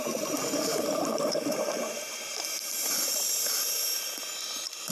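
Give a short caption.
Scuba diver breathing through a regulator underwater.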